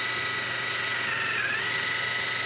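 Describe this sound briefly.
Slim electric sonic toothbrush buzzing steadily with a thin high tone as it brushes a cat's front teeth.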